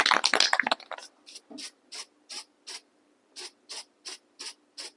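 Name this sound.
spray can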